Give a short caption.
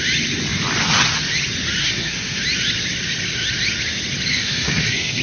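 Outdoor ambience: a steady low rumble under many faint, short, high chirps that keep repeating.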